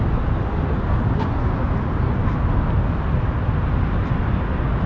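Steady low rumble of road vehicle noise.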